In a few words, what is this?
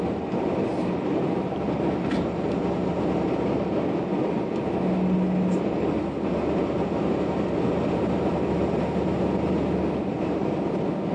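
vehicle interior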